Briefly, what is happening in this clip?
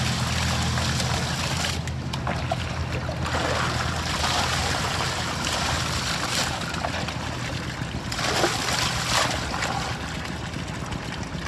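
Water splashing in four drawn-out bursts over a low steady hum.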